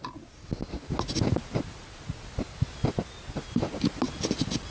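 Irregular light clicks and taps of fingers and small metal parts being handled inside an open ignition distributor, at the breaker points and plate, with a few sharper clicks about a second in and around four seconds in.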